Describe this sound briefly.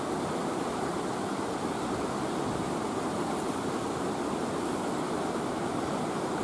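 Steady rushing of flowing river water, an even noise that holds at one level throughout.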